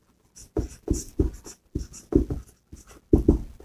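Marker pen writing on a whiteboard: a run of short, irregular strokes as words are written out.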